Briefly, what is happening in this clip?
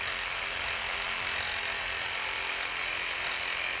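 DeWalt DCS382 cordless reciprocating saw running hard as it cuts down the head of a bolt set in a wooden beam.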